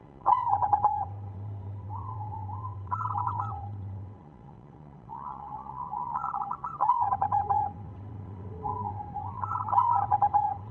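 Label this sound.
zebra dove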